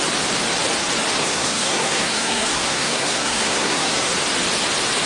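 Waterfall and its rocky stream rushing steadily: an even, unbroken hiss of falling and cascading water.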